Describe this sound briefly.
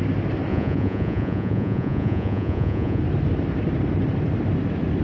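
Formation of low-flying aircraft passing overhead.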